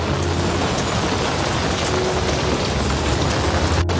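Steady rain falling, an even patter of drops on the ground and plants, cutting out for an instant near the end.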